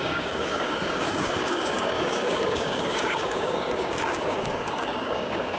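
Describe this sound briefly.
Garden-scale model train running on outdoor track: a steady rolling and mechanical running noise from the wheels and drive, with short sharp clicks of wheels over the rails in the later part.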